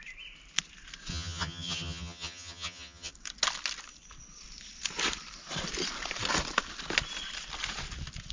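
Dry leaves and woody debris crackling and rustling with many sharp snaps and clicks as log mushrooms are pulled and broken off dead wood by hand. The crackling gets denser about halfway through.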